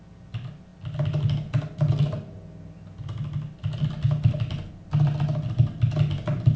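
Typing on a computer keyboard: runs of quick keystrokes with short pauses between them, starting about half a second in.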